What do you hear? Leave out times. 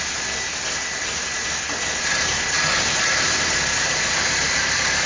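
Land Rover's rebuilt four-cylinder petrol engine, bored out to 2.5 litres, running steadily, with the revs rising and falling a few times.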